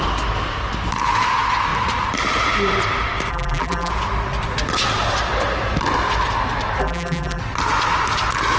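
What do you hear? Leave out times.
Pickleball paddles striking a hard plastic pickleball during a rally.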